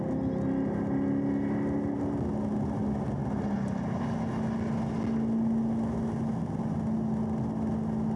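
Chevrolet Camaro's engine running steadily at around 4,000 rpm, heard from inside the cabin over road and wind noise. Partway through it shifts from third to fourth gear and the engine note settles a little lower.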